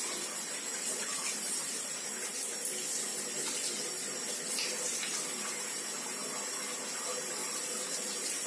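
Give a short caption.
Tap water running into a basin while a clay face pack is rinsed off, with regular small splashes as water is scooped onto the face.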